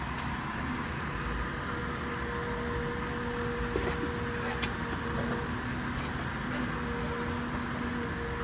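A steady engine-like drone from a running motor, with a constant low hum, and a few faint sharp smacks of boxing gloves landing.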